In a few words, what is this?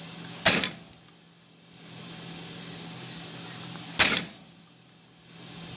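hammer on anvil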